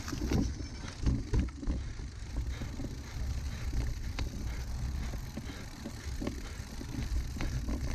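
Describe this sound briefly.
Wind rumbling on the microphone over the running rattle of a cyclocross bike on rough ground, with a few sharp knocks from bumps.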